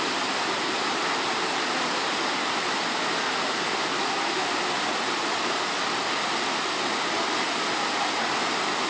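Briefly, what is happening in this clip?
Whitewater of the Fukiwari Falls cascades rushing over smooth rock ledges: a dense, steady rush of falling water.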